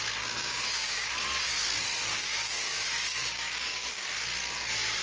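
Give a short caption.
Power sander running steadily on body filler, a dense sanding hiss over a motor whine that wavers slightly in pitch.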